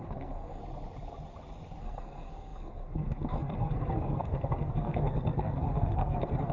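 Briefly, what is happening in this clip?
Scuba diver breathing underwater through a regulator.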